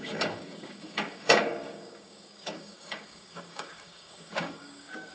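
Scattered metal clanks and knocks as a Wood-Mizer LT35 sawmill's band blade is handled on its wheel during a blade change, the loudest a little under one and a half seconds in.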